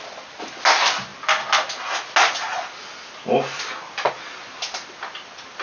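A series of sharp clicks and knocks from test-lead plugs being pushed into the output sockets of a bench power supply and the inputs of a bench multimeter, with the leads being handled. The loudest click comes about halfway through.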